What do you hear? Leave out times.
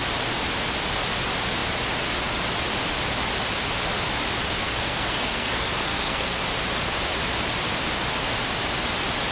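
Steady, unbroken static hiss, like white noise, strongest in the high frequencies and never changing in level.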